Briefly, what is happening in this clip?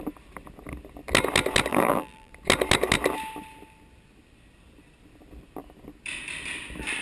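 Paintball marker firing two quick strings of sharp shots.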